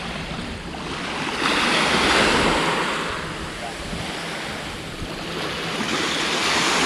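Sea waves washing up the beach, swelling twice: once about one and a half seconds in and again near the end. Wind rumbles on the microphone underneath.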